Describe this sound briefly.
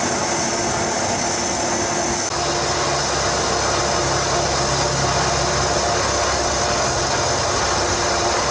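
Small metal lathe running while a turning tool faces a cast iron backing plate: a steady machine whine under a dense hiss of cutting.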